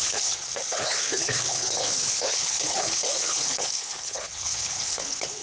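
Sliced onions sizzling in hot oil in a frying pan, stirred with a slotted metal spatula that clicks and scrapes against the pan many times. The onions are frying toward browning.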